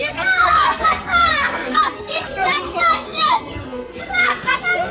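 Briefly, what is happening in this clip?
Crowd of children at the ringside shouting and cheering, many high-pitched voices yelling over one another throughout.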